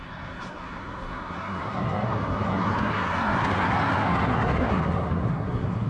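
A vehicle passing by: a rushing noise that swells for about four seconds, peaks, then fades quickly, leaving a low rumble.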